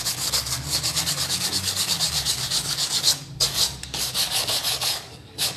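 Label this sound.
rubbing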